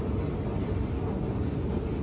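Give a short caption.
Moving escalator running with a steady low mechanical rumble and a faint even hum, mixed with underground station noise.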